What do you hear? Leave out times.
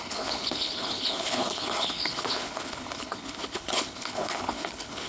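Bushcraft knife shaving curls off a thin split-wood stick to make a feather stick: about a dozen short, irregular scraping strokes, each ending in a sharp click as the blade runs off the wood.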